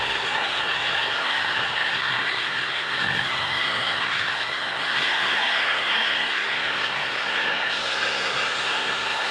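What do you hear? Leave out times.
A power tool whirring steadily with a faint whine, cutting a piece of old truck brake lining.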